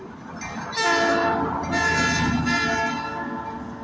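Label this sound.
train horn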